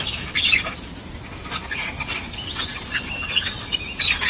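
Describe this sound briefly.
Small birds chirping and twittering.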